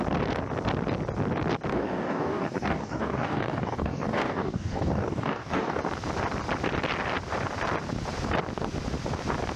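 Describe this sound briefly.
Rushing water of a shallow, rocky mountain river running over rapids, with wind buffeting the microphone in gusts.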